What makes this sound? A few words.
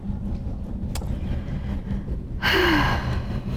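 sigh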